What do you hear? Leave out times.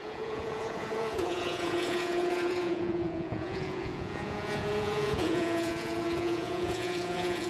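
Racing car engines at high revs as several cars pass one after another, the engine note rising and falling with stepped changes in pitch as they shift gears.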